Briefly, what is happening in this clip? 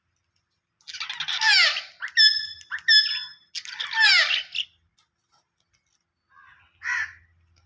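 Budgerigars calling in short scattered chirps.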